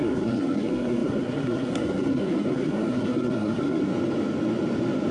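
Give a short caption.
A steady machine hum fills the room, even and unchanging.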